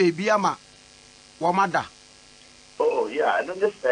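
A man talking over a telephone line in short phrases, with a faint steady electrical hum heard in the pauses between them.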